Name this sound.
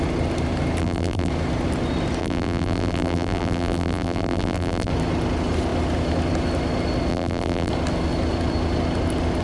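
diesel locomotive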